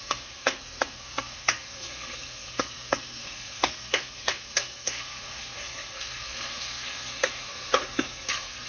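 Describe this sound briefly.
Sliced onions and tomatoes sizzling in oil in a steel wok, with a metal spoon clinking and scraping against the pan many times as it stirs.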